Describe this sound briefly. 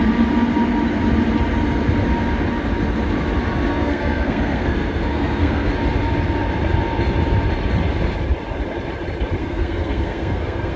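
EP2K electric locomotive hauling a long passenger train past, working hard up a grade, with a steady hum over the rumble of wheels on rail.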